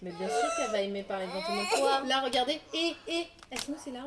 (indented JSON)
{
  "title": "Lucé, France - The child who didn't want to speak to the adults",
  "date": "2017-08-05 17:00:00",
  "description": "We are here into the entrance of the Lucé library. Children use this place as a playful spot. During the long summer holidays, there's nothing to do on the surroundings, especially in Chartres city, despising deeply the poor people living here. It's very different in Lucé as the city is profoundly heedful of this community. In fact, it means the library forms a small paradise for aimless children. These children are accustomed and come every day.\nOn this saturday evening, the library will close in a few time. Chidren play, joke, and discuss with the employees. Four children siblings are especially active and noisy. Rim (it's her first name) is a small child, I give her four years, nothing more. She doesn't want to talk to the adults. When she wants something, she asks her sisters to speak to the adult. As an education, adults refuse to answer her and kindly force her to speak to them. It's difficult for her and she's crying every time.\nIt's a completely improvised recording.",
  "latitude": "48.44",
  "longitude": "1.47",
  "altitude": "157",
  "timezone": "Europe/Paris"
}